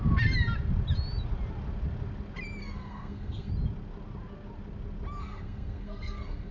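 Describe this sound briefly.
A flock of seagulls calling.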